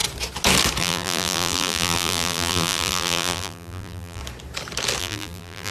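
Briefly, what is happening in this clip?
Hands handling small plastic parts.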